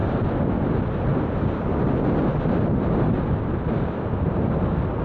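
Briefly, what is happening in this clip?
Wind rushing over the microphone of a camera mounted on a moving recumbent bicycle: a loud, steady noise with no clear single events.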